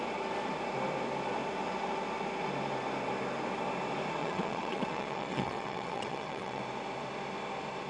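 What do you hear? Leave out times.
Steady hum of workshop machinery.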